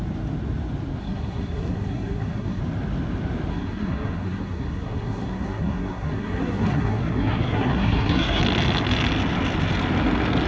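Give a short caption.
Automatic tunnel car wash heard from inside the car riding through it.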